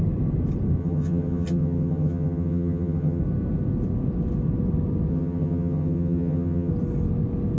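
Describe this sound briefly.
Airbus A320 cabin noise on final approach, heard from a window seat over the wing: a steady low rumble of engines and rushing air with a faint steady drone, unchanging throughout.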